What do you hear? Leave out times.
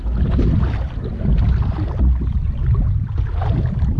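Strong wind rumbling on the microphone, with choppy waves splashing and slapping against a canoe hull as it is paddled through rough water.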